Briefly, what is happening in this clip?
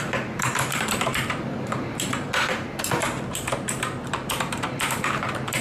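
Typing on a computer keyboard.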